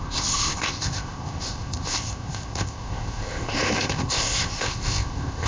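Paper strips rustling and sliding over a journal page, with a few short clicks and light knocks.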